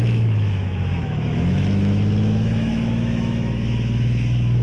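Leopard 2 main battle tank on the move, its V12 diesel engine running with a steady low drone. Between one and two seconds in, the note dips briefly and then picks up again.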